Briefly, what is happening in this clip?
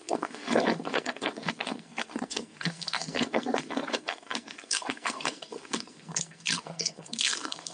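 Close-miked mouth sounds of a person chewing strawberry cream cake: many short, irregular clicks and smacks.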